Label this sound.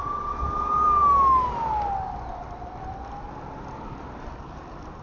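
bicycle ride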